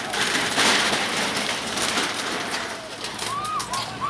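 Commotion at a demolition: a noisy clatter and crashing of a wooden shack being broken up, with short shouted cries from the crowd near the end.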